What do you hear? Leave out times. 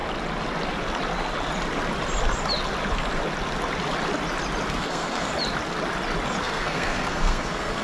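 Clear mountain river (the Azusa River) flowing shallow over a stony bed: a steady babbling rush.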